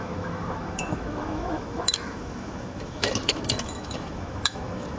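Metal spoon clinking against a glass bowl and small bowls on a steel plate while scooping ground paste: single clinks about one and two seconds in, a quick run of clinks a little past halfway, and one more near the end.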